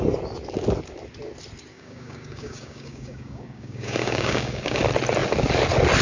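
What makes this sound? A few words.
wind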